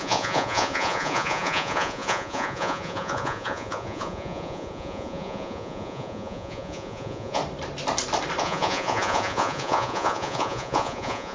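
Scattered hand clapping from a small audience, in two bursts with a quieter gap of a few seconds between them, as the wicks of a ceremonial brass oil lamp are lit.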